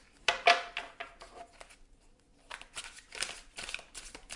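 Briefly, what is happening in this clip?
A deck of tarot cards being shuffled by hand: a rapid run of flicking, clicking card sounds.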